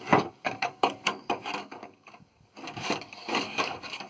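Handling noise from the opened Apple Lisa 2's metal board cage and plastic case: a quick run of clicks and knocks, then scraping and rustling about two and a half seconds in.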